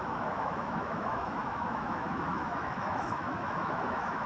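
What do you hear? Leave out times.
Steady outdoor background rush with a few faint, brief high chirps now and then.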